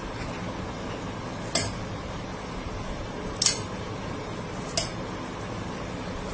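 A kitchen knife clinks three times against a stainless steel blender jar while dragon fruit is sliced into it, over steady background noise.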